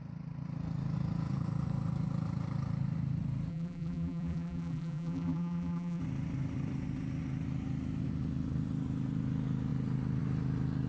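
Several riding lawn mower engines running steadily as a procession of lawn tractors drives slowly past close by.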